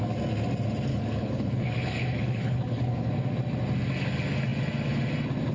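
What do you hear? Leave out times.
Chevrolet 305 V8 of a bomber-class stock car running steadily under light throttle, heard very loud from inside its stripped cockpit. The engines of the surrounding cars mix in.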